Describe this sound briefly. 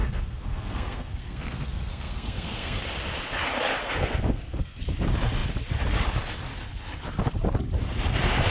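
Wind buffeting the microphone: a loud rumbling rush that swells and eases in gusts.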